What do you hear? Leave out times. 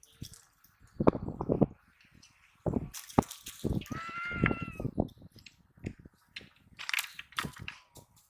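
A freshly landed fish flopping on dry leaves and bare soil: irregular bouts of slaps, knocks and rustling with quiet gaps between them.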